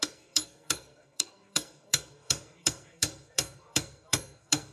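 Hammer blows on metal, evenly paced at about three a second with a slight metallic ring, stopping about four and a half seconds in: a part is being knocked loose while a Honda Dax four-stroke minibike engine is taken apart.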